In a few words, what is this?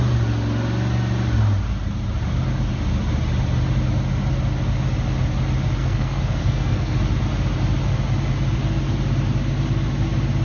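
car engine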